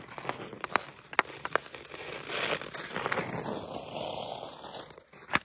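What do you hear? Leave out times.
Hockey skates scraping and carving over outdoor ice, with sharp clicks and taps of a hockey stick blade on the ice throughout.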